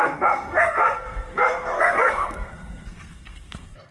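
A small dog barking: two quick runs of about four short barks each, then fading out.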